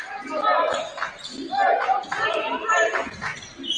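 A basketball being dribbled on a hardwood gym floor, with players' and spectators' voices in the background.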